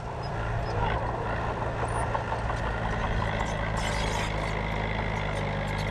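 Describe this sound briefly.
Heavy diesel earthmoving machinery running steadily under load, its engine pitch rising and falling a little as it works, with a thin high whine above it at times.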